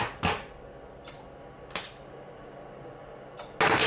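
Several sharp clicks of steel scissors against the iron-core tip of a CRT degaussing wand run as a 12-volt electromagnet, then a quick clatter near the end as the scissors drop onto the worktop.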